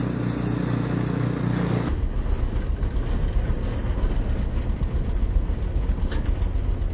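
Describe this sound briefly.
Craftsman two-stage snowblower's single-cylinder engine running steadily under load as it throws snow.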